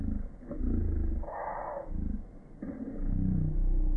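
Wind buffeting the microphone: uneven low rumbling that swells and fades in gusts, with a brief hiss about one and a half seconds in.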